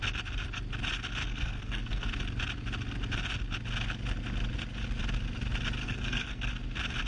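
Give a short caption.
Cruiser motorcycle engine running steadily at cruising speed, heard from the rider's seat with wind rushing over the microphone.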